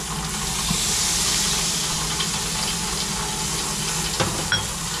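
Melted butter sizzling steadily as it is poured over blue crabs on a hot grill, with a couple of light clicks near the end.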